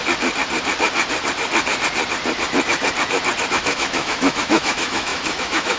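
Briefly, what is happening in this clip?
Small folding wood-saw blade of a Swiss Army knife sawing into a thin forked branch, cutting a dovetail groove into the shaft.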